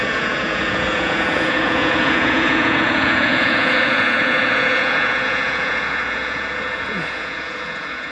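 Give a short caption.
Sound unit of a Gauge 1 model Class 66 diesel locomotive playing a steady diesel engine note through its speaker as it pushes a snow plough.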